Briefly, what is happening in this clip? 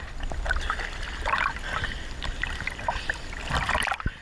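Sea water sloshing and splashing against a camera that bobs at the surface and dips under it, with irregular sharp knocks throughout.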